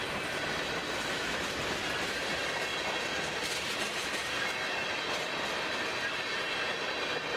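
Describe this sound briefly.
Cars of a mixed freight train rolling past a grade crossing: a loud, steady rush of steel wheels on rail that does not let up.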